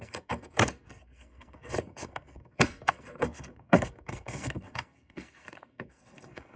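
Irregular clicks and snaps of an LG UltraFine 5K monitor's back cover being pried loose from the frame, its hook clips releasing along the edge. The sharpest snaps come in the first half, and the clicks thin out toward the end.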